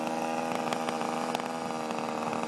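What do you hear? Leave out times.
A radio-controlled car's small combustion engine revving up and down over and over as it drives.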